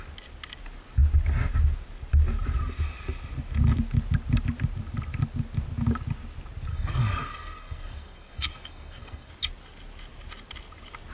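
Drinking from a plastic water bottle held close: handling bumps and knocks, a run of gulps in the middle, a breath out, then a few sharp clicks near the end.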